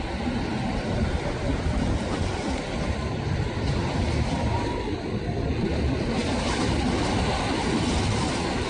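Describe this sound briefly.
Rough inlet surf breaking around a large motor yacht as its hull smashes through the waves.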